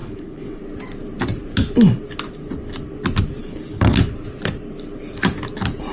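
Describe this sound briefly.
Irregular metallic clicks, taps and scrapes of a screwdriver prying at the bolts in a cut-open fridge compressor.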